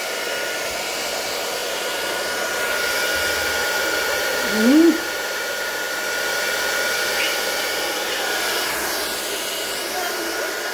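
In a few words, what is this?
hair dryer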